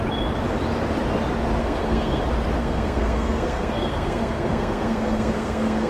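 Steady rush of a fast, rocky creek, with a songbird's short high chirps and quick down-slurred notes repeating over it about every second and a half.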